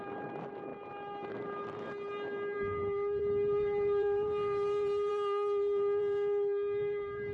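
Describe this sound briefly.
American Signal T-135 electromechanical tornado siren sounding a steady alert tone while its head rotates.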